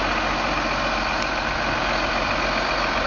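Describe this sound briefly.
Case IH MX270 tractor's diesel engine running steadily at an even idle.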